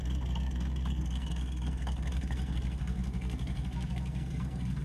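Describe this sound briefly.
Fox-body Ford Mustang's V8 engine idling steadily.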